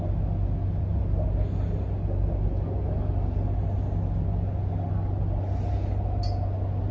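MTR C-train passenger car running through a tunnel: a steady rumble of wheels on rail with a constant low hum and a steady higher tone over it, neither rising nor falling.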